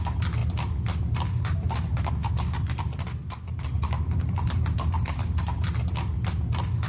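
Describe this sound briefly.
Horse hooves clip-clopping at a steady walk, continuous throughout, over a low steady rumble.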